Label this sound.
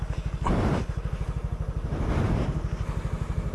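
motorcycle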